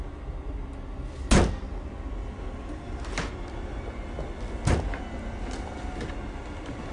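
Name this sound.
banging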